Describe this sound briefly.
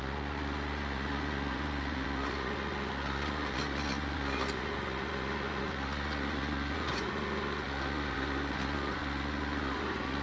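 Compact tractor engine running at a steady speed as the tractor works slowly along a dirt berm with its front loader.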